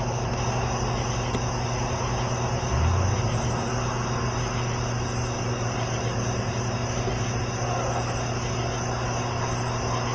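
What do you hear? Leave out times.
Night insect chorus of crickets.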